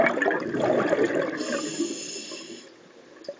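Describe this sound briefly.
Scuba diver breathing through a regulator underwater.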